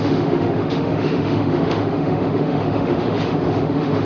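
Steady low mechanical hum of a machine running, with a few faint light taps.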